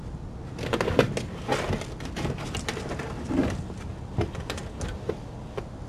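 Outdoor night-camera audio: a steady low rumble with scattered clicks, knocks and rustles as an opossum noses around and climbs into a plastic storage-tub cat shelter.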